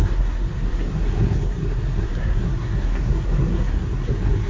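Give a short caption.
Steady low rumble of road and wind noise inside the cabin of a Tesla Model 3 cruising at highway speed.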